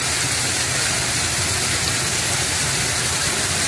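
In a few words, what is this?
stream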